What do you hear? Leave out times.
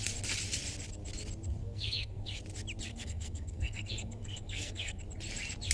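Ducklings peeping faintly now and then, short high chirps scattered among soft clicks over a low outdoor hiss.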